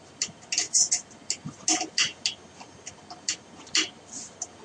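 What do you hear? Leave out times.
Hex key working the disc brake rotor bolts as they are threaded in.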